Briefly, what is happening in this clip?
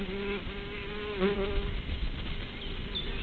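A flying insect buzzing close to the microphone.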